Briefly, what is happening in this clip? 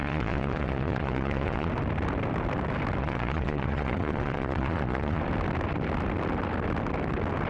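Triumph Bonneville's parallel-twin engine with wind rush, heard from the rider's seat.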